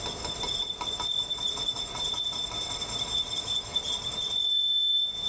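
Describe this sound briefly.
Metal lathe cutting a large metal bearing cup for a flour mill: the cutting tool gives a steady, high-pitched whine over the machine's running noise.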